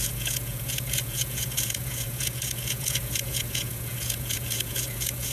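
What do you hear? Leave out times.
Monarch caterpillar chewing the edge of a milkweed leaf: a fast, faint stream of tiny crunching clicks over a steady low hum.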